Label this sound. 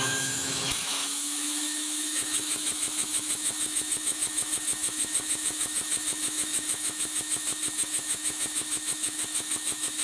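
LEGO vacuum engine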